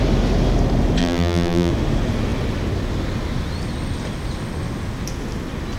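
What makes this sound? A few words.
wind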